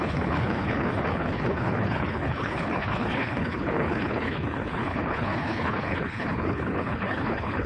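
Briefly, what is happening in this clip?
Kaifiyat Superfast Express passenger coach running at speed: a loud, steady rush of wind over the microphone mixed with wheels running on the rails, with a few sharp clacks from the track.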